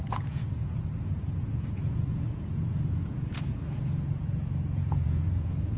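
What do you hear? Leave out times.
A steady low background rumble, with a few light, sharp clicks of a small metal pick and pliers against a plastic oil filter housing as its O-rings are worked off.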